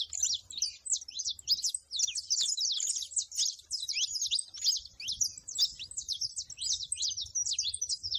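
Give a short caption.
A feeding flock of saffron finches chirping constantly: many overlapping high, quick calls with no pause.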